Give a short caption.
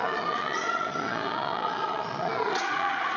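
Basketball being dribbled on a hardwood gym floor during play.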